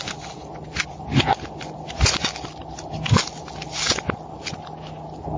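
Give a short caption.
Hands squeezing and pressing slime and soft clay, some of it in a silicone mold: light crackling with a few sharp pops.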